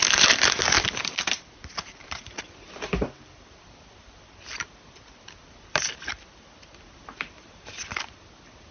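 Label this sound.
card pack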